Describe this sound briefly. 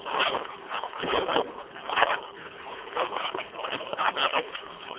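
Irregular muffled rustling and scraping over a telephone line, like a phone being handled or rubbing against clothing during the call.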